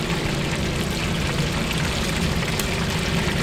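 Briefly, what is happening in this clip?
Battered chicken pieces deep-frying in a large cauldron of hot oil: a loud, steady sizzling and bubbling as more pieces are dropped in by hand. A steady low hum runs underneath.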